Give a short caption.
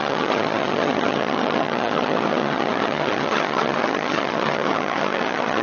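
Small harbour waves washing against the shore.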